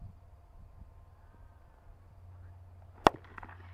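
A cricket bat striking the ball: one sharp crack about three seconds in, with a short ring after it.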